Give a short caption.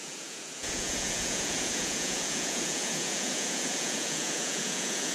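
Berry Creek Falls waterfall rushing steadily.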